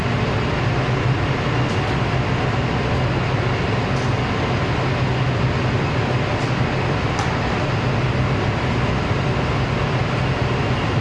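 Large diesel generator set running at a steady speed, a loud constant engine drone with a deep hum.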